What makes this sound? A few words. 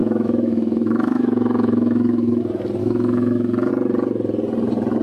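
motorcycle engine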